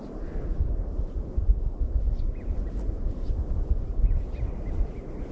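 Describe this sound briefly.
Wind buffeting the microphone in gusts, a heavy low rumble that rises and falls.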